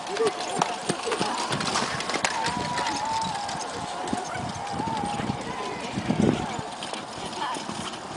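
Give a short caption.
Hoofbeats of driving ponies trotting on a sand arena as pony-drawn carriages pass one after another, with people talking over them.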